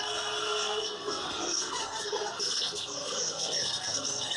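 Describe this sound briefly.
A dense chorus of many caged birds chirping and calling at once, with quick high chirps over lower calls and no let-up, parrots such as rainbow lorikeets among them.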